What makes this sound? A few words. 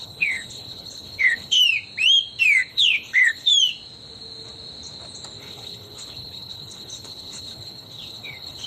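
songbird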